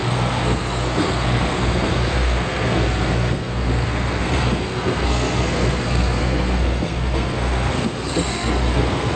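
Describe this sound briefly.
KiHa 85 diesel railcars moving through the platform, their Cummins diesel engines running with a steady low drone under loud wheel and rail noise.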